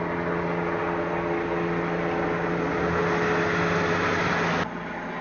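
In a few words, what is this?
ambulance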